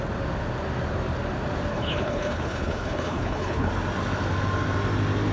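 An engine running steadily as a low rumble, its hum growing a little louder near the end.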